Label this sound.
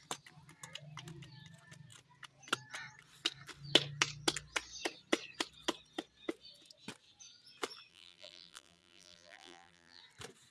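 rooster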